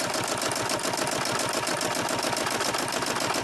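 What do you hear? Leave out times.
Electric sewing machine stitching steadily, free-motion stitching around an appliqué edge: it starts slowly and faintly.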